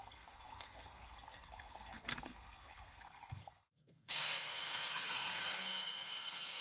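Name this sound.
angle grinder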